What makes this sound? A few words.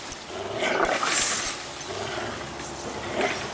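dog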